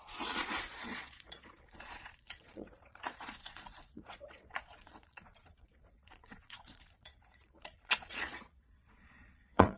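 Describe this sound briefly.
Noodles being slurped and chewed, with chopsticks clicking against the bowl in short irregular bursts.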